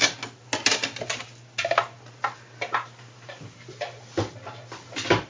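Irregular clicks, knocks and rustles as a small white die-cutting machine and its clear plastic cutting plates are picked up and cleared off a wooden tabletop. The sharpest knocks come about half a second in and near the end.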